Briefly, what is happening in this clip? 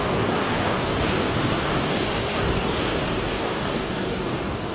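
Heavy ocean surf.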